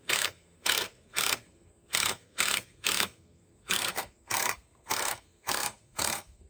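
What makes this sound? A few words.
cordless drill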